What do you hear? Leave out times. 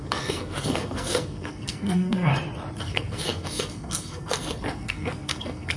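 Close-up eating sounds: a person chewing spicy noodles, with many sharp clicks from a metal fork on the plate.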